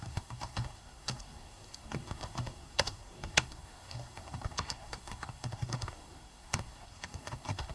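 Computer keyboard being typed on: irregular keystroke clicks in short runs, with brief pauses between them.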